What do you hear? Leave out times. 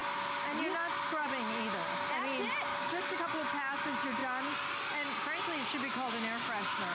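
Bissell Spot Clean Pro portable carpet deep cleaner running, a steady motor-and-suction whir with a constant hum, as its hose tool scrubs and extracts a muddy stain from carpet.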